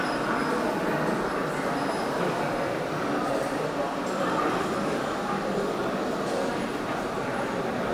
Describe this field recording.
augment_me installation opening BRAD MILLER